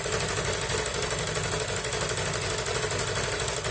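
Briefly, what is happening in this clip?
Small petrol engine of a homemade generator, driving an induction motor used as an alternator, running at a steady speed under constant electrical load (a 1 kW heater and a 100 W lamp). It is an even drone with a steady whine, with no change in speed.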